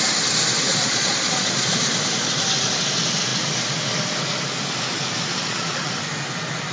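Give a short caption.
LNER A3 steam locomotive Flying Scotsman and its train passing at speed.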